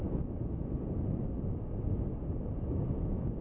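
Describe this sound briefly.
Wind buffeting the microphone of a camera on a moving motorcycle: a steady loud rumble, with the bike's engine and road noise mixed in underneath.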